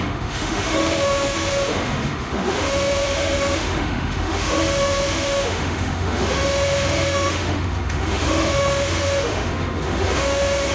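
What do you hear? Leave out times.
Industrial belt textile printer's two-printhead carriage shuttling back and forth across the print bed.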